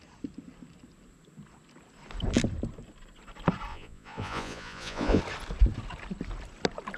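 Irregular knocks and water sloshing around a small plastic kayak. Near the end, a hooked bass thrashes at the surface and throws up a loud, splashy burst of water.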